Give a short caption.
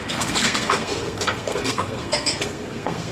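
Dishes and cutlery clinking and clattering irregularly, many short knocks and chinks, over a steady low hum.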